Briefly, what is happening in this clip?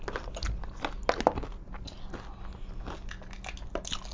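Two people eating tacos: repeated crunchy bites and wet chewing, with many short, sharp crunches throughout.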